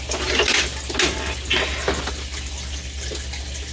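Hard plastic clacks as the canister filter's lid is handled against its housing: two sharp knocks about half a second apart about a second in, then a lighter one, over a steady low hum.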